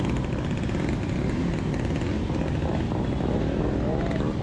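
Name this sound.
motorcycle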